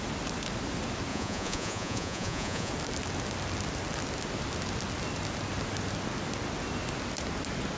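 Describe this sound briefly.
A sneaker burning in open flames.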